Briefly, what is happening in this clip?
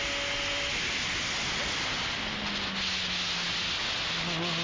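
Open-wheel single-seater race car's engine heard from on board at full throttle, rising in pitch with a series of quick upshifts.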